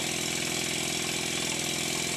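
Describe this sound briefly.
Stuart 10H model steam engine running fast and steady on compressed air, its exhaust beats and a strong hiss of escaping air. The engine is being run in with freshly set valve timing, which is slightly retarded.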